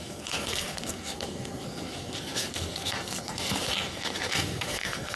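Plastic blister pack of a nail-art dotting tool crinkling and crackling as it is handled and pulled open. The crackles are sharp and irregular, a few early on and coming thicker from about halfway.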